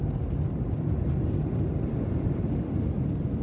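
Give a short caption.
Cabin noise of a jet airliner decelerating on a wet runway just after touchdown, spoilers raised: a loud low engine and rolling rumble that slowly eases.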